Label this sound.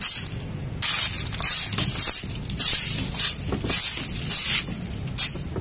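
hand saw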